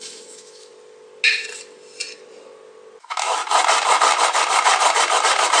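A carrot being grated by hand, starting about two and a half seconds in as quick, even rasping strokes, about five a second. Before that come a few soft scrapes and one sharp tap from a spoon scooping white granules.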